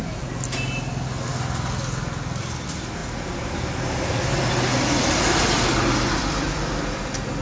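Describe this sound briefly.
Road traffic.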